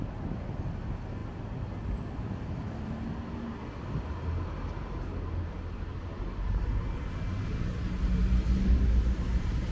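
City street traffic: car engines running with a low rumble, getting louder about seven seconds in.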